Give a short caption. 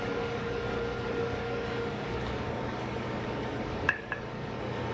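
Garlic cloves frying in oil in a pan on an induction cooktop: a steady sizzle over the cooktop's constant hum.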